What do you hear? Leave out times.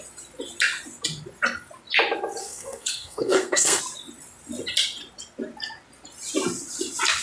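Close-up wet eating sounds: a person chewing and smacking on seafood, with irregular clicks and crackles from the food and the plastic gloves.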